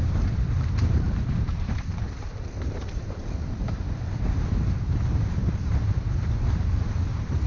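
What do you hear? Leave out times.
Wind rushing over the microphone and a steady low rumble of tyres on a dirt trail as a Specialized Stumpjumper trail bike descends fast, with a few faint clicks from the bike over roots and rocks.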